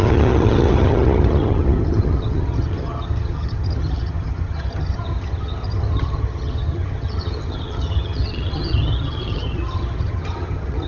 a train, sound from inside a factory buildung, voices.
(SD702 DPA4060)
Maribor, Slovenia, 30 May 2012, 14:55